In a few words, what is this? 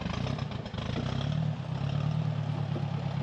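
chainsaw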